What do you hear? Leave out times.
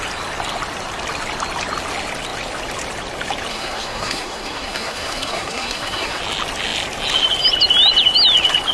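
Water trickling and babbling steadily, with a bird chirping over it.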